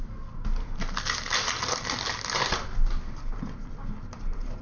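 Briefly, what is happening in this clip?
Upper Deck hockey card pack wrappers being torn open and crinkled, in two bursts.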